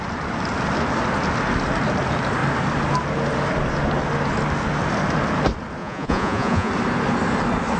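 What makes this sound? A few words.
ambient noise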